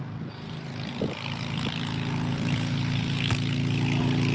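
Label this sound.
engine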